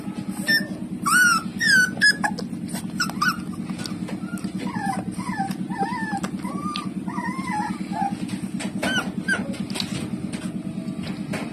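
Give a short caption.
Nursing puppies whimpering and squeaking.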